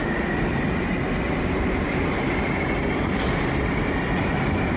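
R143 subway car running at speed through a tunnel, heard from inside the car: a steady rumble of wheels on rail with a faint high whine from the traction motors and a couple of clicks from the wheels.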